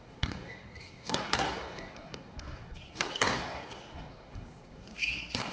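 Squash rally on a glass court: the ball is struck and hits the walls in sharp knocks, roughly one to two a second and irregularly spaced. Brief high squeaks come from the players' shoes on the court floor between the shots.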